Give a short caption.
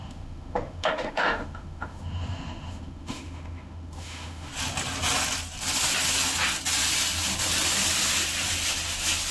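Rubbing and rustling noises on and off.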